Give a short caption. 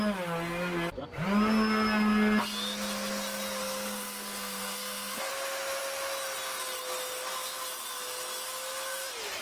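Bosch circular saw running and cutting through plywood board scraps, a steady motor whine under the hiss of the blade in the wood.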